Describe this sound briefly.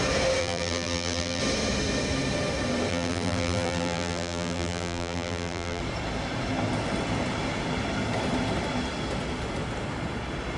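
Passenger coaches of a locomotive-hauled train rolling past close by: a continuous loud rumble and rattle of wheels on the rails.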